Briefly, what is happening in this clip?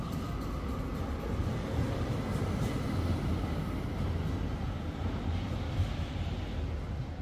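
Tram running on its rails with a steady low rumble.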